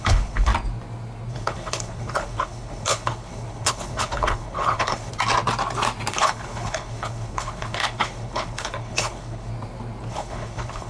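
Irregular light clicks and taps of hard plastic being handled: a Lexan RC crawler body and small chassis knocking together as the body is set onto the chassis, over a steady low hum.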